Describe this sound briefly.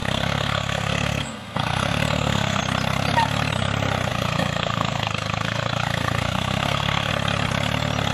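A tractor engine running steadily.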